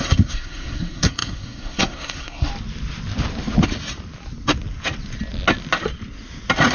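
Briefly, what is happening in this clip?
Hand digging tool striking and scraping soil and stones in a pit: irregular knocks and scrapes.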